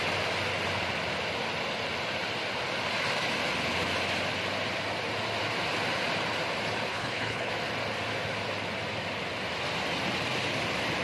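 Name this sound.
ocean waves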